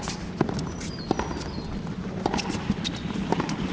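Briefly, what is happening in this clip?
Two runners' footsteps on a dirt trail covered in dry fallen leaves: irregular crunching steps scattered throughout, with short high chirps in the background.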